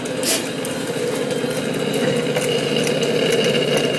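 Homemade beta-type Stirling engine, a tin-can cylinder with a rubber-glove diaphragm and a wooden flywheel, running steadily under its own power with a gas torch flame heating its hot end. A single sharp click about half a second in.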